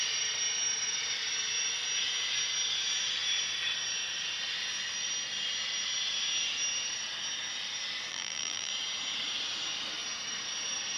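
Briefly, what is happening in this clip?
Model Union Pacific 8500 gas-turbine locomotive's sound system playing a steady jet-like turbine whine with a thin high tone.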